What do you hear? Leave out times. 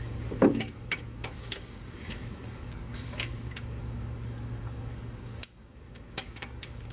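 Irregular sharp metallic clicks and clinks of hand tools against the camshafts and cylinder head of a Land Rover 5.0-litre V8 as the cams are turned and set for the cam locks, over a steady low hum.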